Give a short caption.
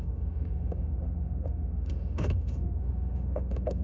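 Steady low rumble of a car heard from inside the cabin as it idles and rolls slowly. A few sharp clicks sound over it.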